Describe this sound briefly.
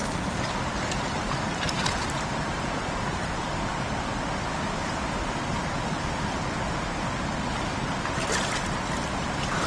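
A steady low rushing noise, with a few faint splashes and sloshes of shallow water as hands feel about in it.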